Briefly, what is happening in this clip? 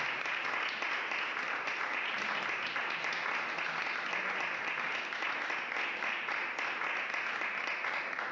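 A seated audience applauding steadily.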